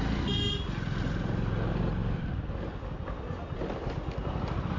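Hero Splendor Plus's single-cylinder four-stroke engine running at low speed as the motorcycle rolls slowly, with a short horn beep about half a second in.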